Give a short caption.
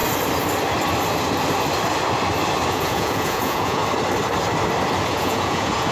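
EMD WDP4 diesel locomotive passing at speed with a steady engine drone.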